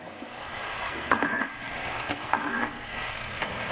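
Eighth-scale radio-controlled off-road buggies running around the track: a steady, high-pitched buzz over a haze of noise.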